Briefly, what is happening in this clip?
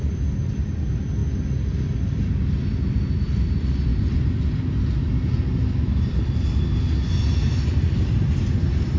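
Tank cars and covered hoppers of a long freight train rolling past: a steady, loud, deep rumble of wheels on rail. Faint thin high tones come and go over it.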